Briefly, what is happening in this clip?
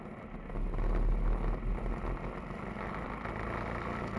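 Motorcycle engine running steadily while riding, heard from a camera mounted on the bike, with wind noise on the microphone.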